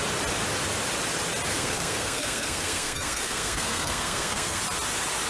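Floodwater pouring and rushing in a loud, even hiss with no breaks.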